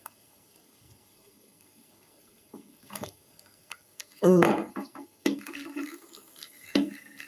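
Small screwdriver clicking and scraping on a screw in a plastic toy train engine, with handling knocks of the plastic body; the loudest clatter comes about halfway through.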